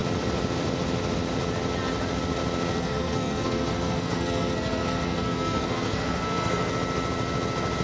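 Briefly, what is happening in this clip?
Helicopter in flight heard from inside its cabin: a steady, dense drone of engine and rotor, with several constant tones running through it.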